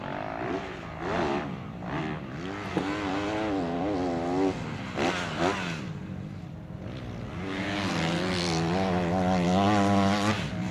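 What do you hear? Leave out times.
Motocross bike engines revving hard on a dirt track, their pitch climbing and dropping again and again as the riders accelerate, shift and back off, with more than one bike heard at times.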